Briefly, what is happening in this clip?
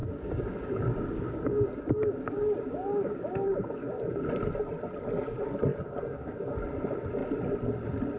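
Water heard underwater in a swimming pool: a steady muffled churning of water and bubbles as finned players move and exhale around the microphone, with a few sharp clicks or knocks.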